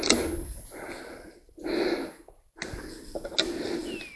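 A person breathing hard, about one loud breath a second, with a few sharp knocks and a short falling whistle near the end.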